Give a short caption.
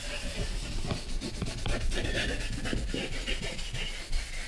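A leather brush scrubbing a foam-covered leather car seat: faint, irregular scratching and rubbing strokes as the leather cleaner is agitated into the leather.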